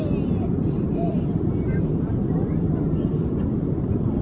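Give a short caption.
Steady airliner cabin noise: the constant low rumble of jet engines and airflow through the fuselage.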